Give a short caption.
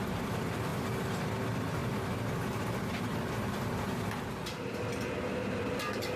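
A steady low kitchen rumble.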